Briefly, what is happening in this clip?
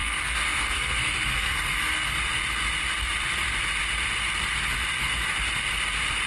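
Motorcycle riding at a steady cruising speed: a constant mix of engine, road and wind noise, with wind rushing over the bike-mounted camera's microphone.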